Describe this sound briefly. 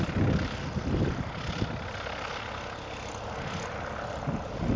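Piper PA-28 Cherokee's piston engine and propeller running at low power as the light aircraft taxis and turns, a steady drone.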